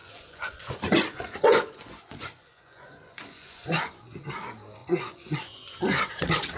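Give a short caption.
Rottweiler barking: a series of short separate barks.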